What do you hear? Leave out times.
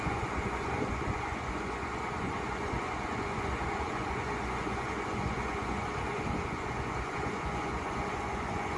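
Diesel engine of a tracked horizontal directional drilling rig running steadily at a constant level.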